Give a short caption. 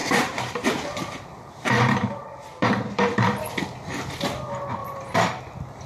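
Knocks and clunks of a plastic 5-gallon bucket and a steel minibike frame being handled as the bike's rear is lifted and its back tire set into the bucket: a string of sharp knocks.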